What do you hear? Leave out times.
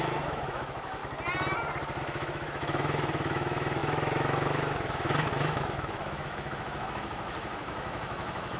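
Suzuki motorcycle engine running at low speed among other motorcycles.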